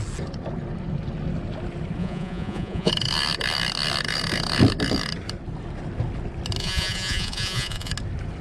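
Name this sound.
fishing reel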